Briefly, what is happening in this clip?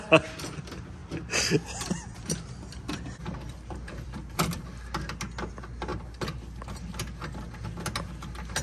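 Scattered clicks, small knocks and light rattles of hand tools and door parts being handled and fastened, over a steady low hum.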